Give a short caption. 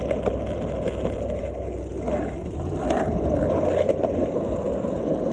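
Longboard wheels rolling on asphalt: a steady rumble with scattered small clicks as the wheels pass over the rough surface.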